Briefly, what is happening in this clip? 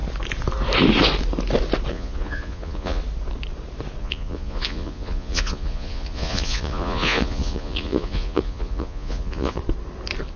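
Close-miked crunchy biting and chewing of a frozen cake covered in colourful sprinkles.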